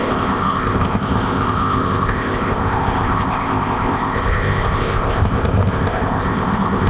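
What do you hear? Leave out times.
KZ shifter kart's 125cc two-stroke engine at racing speed, heard from the driver's seat, its pitch climbing in short sweeps through the gears and dropping away as the kart slows, over and over.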